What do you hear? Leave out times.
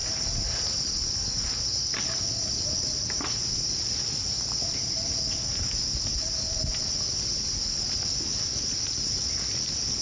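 A steady, high-pitched insect chorus chirring without a break.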